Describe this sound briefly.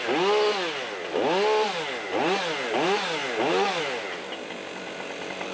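Petrol chainsaw cutting into a redwood log, its engine pitch rising and falling again and again as the carver works the cut.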